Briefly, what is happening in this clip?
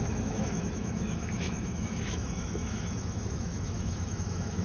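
Insects trilling steadily in a high, rapidly pulsing chorus over a low background rumble.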